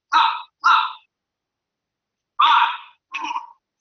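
A man's short, breathy vocal bursts while doing speed jacks, in two quick pairs with a pause of about a second and a half between them. The audio drops to dead silence between bursts, as a video call's sound gating does.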